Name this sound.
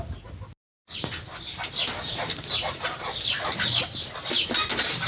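partridge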